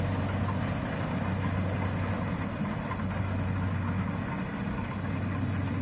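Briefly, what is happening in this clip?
Kubota Harvest King combine harvester running steadily as it cuts standing rice.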